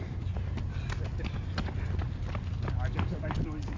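Running footsteps on a concrete path, a few footfalls a second, over a steady low rumble of wind and movement on a camera carried by a runner.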